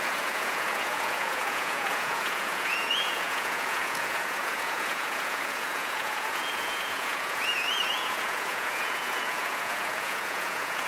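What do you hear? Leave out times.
Concert-hall audience applauding steadily just after an orchestral piece ends.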